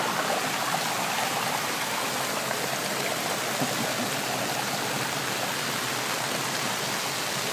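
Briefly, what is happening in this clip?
Floodwater rushing across a roadway and pouring over a concrete median curb.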